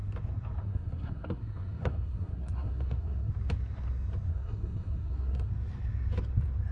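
Steady low rumble with scattered light clicks and knocks of parts and tools being handled under the car while the undertray is refitted.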